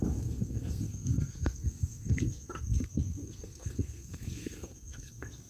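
Close-up eating by hand: chewing and wet mouth sounds with irregular soft clicks and knocks, as puri dipped in chickpea curry is eaten. The sounds are louder in the first half and thin out toward the end.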